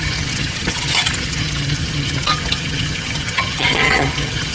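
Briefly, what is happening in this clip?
Fish pieces frying in a steel wok, with a steady sizzle.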